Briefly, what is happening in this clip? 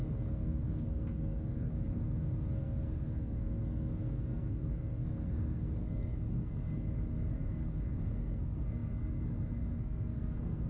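Airliner engines at take-off power heard from inside the cabin: a loud, steady rumble with several steady hum tones over it, through the take-off roll and climb-out.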